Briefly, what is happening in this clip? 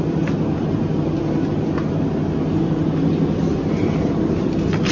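Steady low hum of a supermarket's open refrigerated meat cases and ventilation.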